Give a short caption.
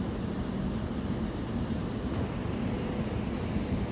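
Seoul Metro Line 1 rheostat-control electric train running past on the track, a steady rumble.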